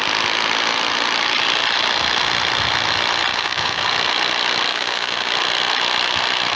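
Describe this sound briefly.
Ryobi P235A 18V 1/4-inch impact driver hammering steadily as it drives a 6-inch lag bolt into a section of telephone pole. A couple of short bursts come first.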